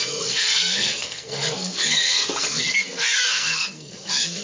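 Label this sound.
piglet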